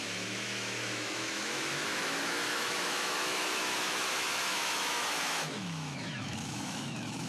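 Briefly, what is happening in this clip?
Multi-engine supercharged unlimited modified pulling tractor.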